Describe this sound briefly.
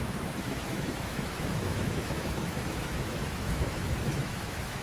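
Heavy rain falling steadily on a sheet-metal roof.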